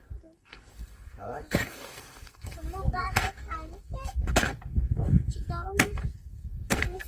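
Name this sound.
stones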